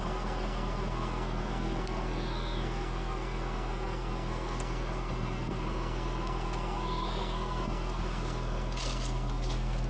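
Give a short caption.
The Jaguar XF R-S's 5.0-litre supercharged V8 idling steadily, heard from inside the cabin.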